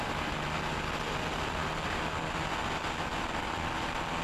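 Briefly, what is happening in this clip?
Motorcycle engine running at a steady speed under loud wind rush on the rider's microphone.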